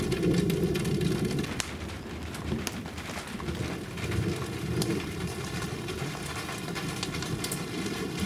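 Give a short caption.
Steady rain from a thunderstorm.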